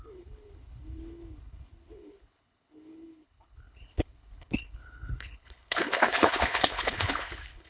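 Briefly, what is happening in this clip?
A dove cooing.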